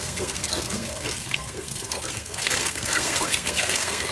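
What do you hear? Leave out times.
Engine coolant (antifreeze) trickling and dripping as it drains out of a loosened hose in the cooling system.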